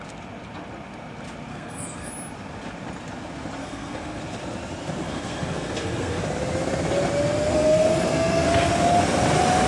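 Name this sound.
train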